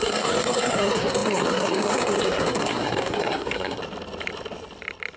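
Steady rushing rumble picked up by the onboard camera of a GWS Slow Stick RC plane moving along just above the asphalt, with a faint high whine. It fades out over the last two seconds.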